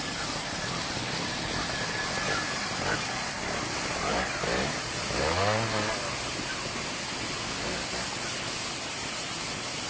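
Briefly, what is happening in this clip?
Classic pre-1965 trials motorcycles picking their way up a rocky stream bed, engines blipped and revved.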